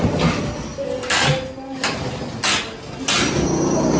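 Three short scraping sounds, about a second apart, from work among demolition debris on a bare wooden plank floor.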